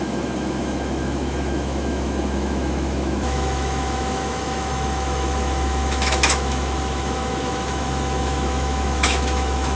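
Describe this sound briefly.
Steady cabin drone of a P-3 Orion in flight, the hum of its four Allison T56 turboprops with several steady tones, broken by a few short sharp clicks.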